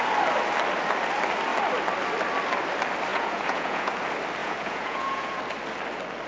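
Large audience applauding in an auditorium, the applause dying away slowly toward the end.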